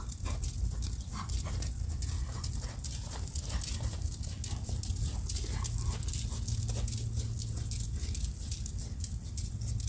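A horse's hooves crunching on the sand and grit of a riding arena, a steady run of short, sharp steps over a low steady rumble.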